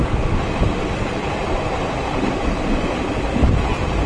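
Express train running at speed, heard from on board by the window: a steady rumble of wheels on rails.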